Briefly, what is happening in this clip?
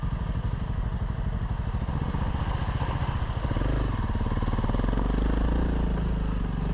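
Honda CRF dual-sport motorcycle engine running under way, its pitch rising and falling with the throttle over a steady rushing noise.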